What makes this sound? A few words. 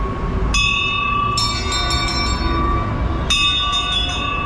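bell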